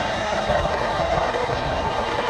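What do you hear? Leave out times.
Small engine of a motorized bicycle running under way, heard close up from the bike it drives.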